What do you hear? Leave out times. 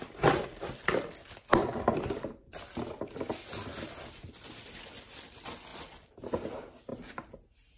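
Unpacking a hair dryer: irregular crinkling and rustling of its clear plastic wrapping and the cardboard box, with scattered sharp clicks and knocks as the box and dryer are handled.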